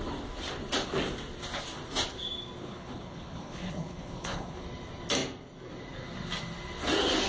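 Subway station elevator car running, with a steady low rumble and scattered clicks and clunks; a louder knock comes about two thirds of the way through and a louder noisy rattle near the end.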